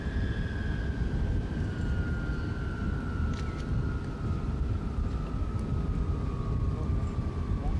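Sikorsky VH-3 Sea King (Marine One) helicopter's turbine engines winding down after landing: a whine that falls slowly and steadily in pitch over a heavy low rumble.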